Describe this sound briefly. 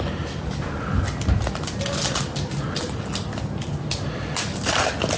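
Foil wrapper of a Prizm Draft Picks basketball card pack being torn open and crinkled by hand: faint scattered crackles.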